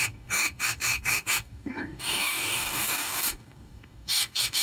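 Aerosol carburettor cleaner hissing through a straw into the jets and passages of an LHP16 mower carburettor: about six quick bursts, then one longer spray of over a second, a short pause, and three more quick bursts near the end. The spray is being forced through the passages to check they are clear.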